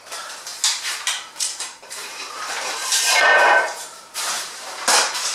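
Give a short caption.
Metal camp-cot frame poles knocking and clattering as they are handled and fitted into the fabric bed.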